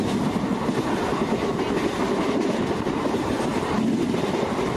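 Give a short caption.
A train running on the rails: a steady, unbroken noise with occasional faint clicks.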